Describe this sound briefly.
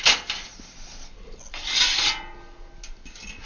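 Sheet-metal chassis panels and fittings of a dismantled UPS clanking and clinking as they are unbolted and handled, with intermittent knocks and a couple of longer stretches of metal scraping and sliding.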